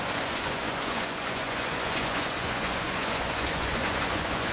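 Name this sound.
thunderstorm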